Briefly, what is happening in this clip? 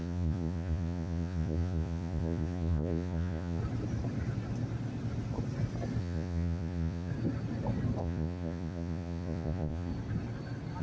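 Steady low engine and road rumble inside a moving truck's cab.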